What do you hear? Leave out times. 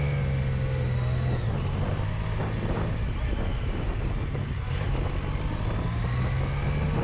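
Motorcycle engine running in stop-and-go traffic over a steady low rumble, its pitch rising and falling several times as the rider pulls away and eases off.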